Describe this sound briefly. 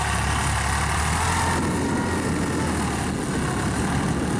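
New Holland TT55 tractor's three-cylinder diesel engine running steadily under load while pulling a tine cultivator, its pitch wavering slightly.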